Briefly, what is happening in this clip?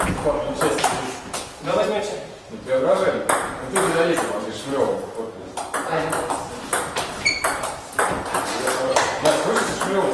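Table tennis balls clicking off bats and table tops in quick rallies, many sharp hits, with voices talking in the background.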